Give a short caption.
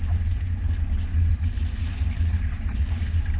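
Wind buffeting the microphone in a steady low rumble, over the uneven rush and splash of water along a moving sailboat's hull.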